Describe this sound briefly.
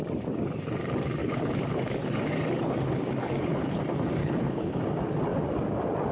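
Motorcycle riding along at steady speed: wind rushing over the microphone, mixed with the bike's engine running underneath.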